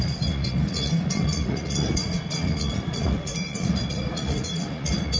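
A mass of large Swiss cowbells (Trychlen) clanging continuously as their carriers march, with steady metallic ringing tones above a dense low clatter.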